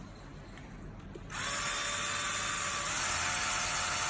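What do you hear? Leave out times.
A few plastic clicks as the foil shaver head is snapped onto a Kemei 3-in-1 epilator.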